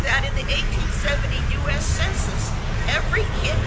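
Open-air ambience of a gathered crowd: a steady low rumble with many short, high, sweeping chirps scattered through it, and faint voices.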